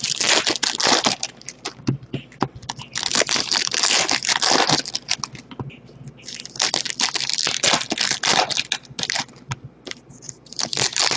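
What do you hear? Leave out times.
Foil wrappers of 2019 Bowman Chrome baseball card packs being torn open one after another.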